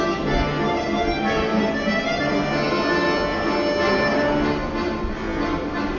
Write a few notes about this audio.
Im Tunnel zwischen den U-Bahnen mit Akkordeon-Spieler, Zwischen der U6 und der U2 gibt es einen langen niedrigen Tunnel: eine Gruppe von Jugendlichen, die sich lautstark unterhält. Am Ende des Tunnels ein Akkordeon Spieler - er beginnt mit Schostakowitschs Walzer Nr. 2 - Ich bleibe in seiner Nähe, befinde mich eine halbe Treppe über ihm. Menschen gehen die Treppen rauf und runter. Eine U-Bahn fährt ein und wieder ab. Ich entferne mich langsam vom Spieler und komme nochmal an der Gruppe der Jugendlichen vorbei. Between the U6 and U2 there is a long, low tunnel: a group of young people who talks loudly. At the end of the tunnel an accordion player - he begins with Shostakovich's Waltz No. 2. I stay close to him, half-staircase above him. People walk the stairs up and down. The subway arrives and departs. I leave slowly the player. pass again by the group of young people.